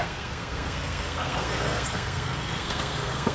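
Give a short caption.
Busy market-stall ambience: a steady low rumble under background voices.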